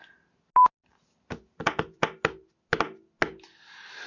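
A short, loud click about a second in, then a quick, uneven run of about eight sharp knocks over two seconds, and a soft rising hiss near the end.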